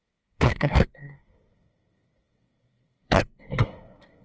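Four shotgun shots fired at passing ducks, in two quick pairs about a second in and again near the end, each dying away with a short echo.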